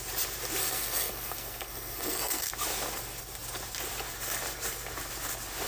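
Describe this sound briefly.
Rustling of a parka's outer fabric and fur-trimmed hood as it is pulled up and adjusted around the collar.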